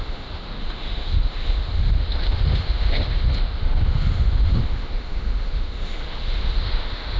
椰油村, Koto island - In a small pier
In a small pier, Sound tide, Chicken sounds, Birds singing, Small tribes
Taitung County, Lanyu Township, 28 October 2014